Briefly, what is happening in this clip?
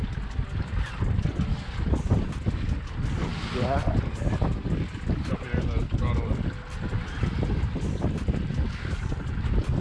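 Wind buffeting the microphone in uneven gusts over the wash of choppy water around a small boat at sea, with indistinct voices now and then.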